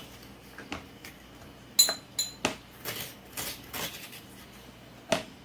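Metal spoon scraping and tapping as it scoops seeds out of a halved honeynut squash. Scattered soft scrapes are broken by sharp clinks: two ringing ones a little after one and a half seconds in and another sharp tap near the end.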